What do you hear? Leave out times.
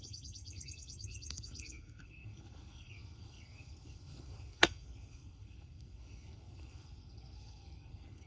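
A Cold Steel Frontier Hawk tomahawk chopping into a wooden log.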